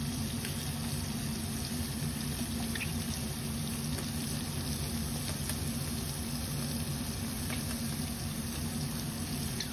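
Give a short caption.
Battered prawns deep-frying in hot oil in a pan: a steady sizzle with scattered sharp pops and crackles, over a steady low hum.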